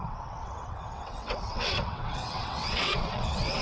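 Losi LST 3XLE brushless RC monster truck running on grass, with short rasping scuffs about two seconds in and again about three seconds in: the body rubbing on its big tyres. A low steady rumble runs underneath.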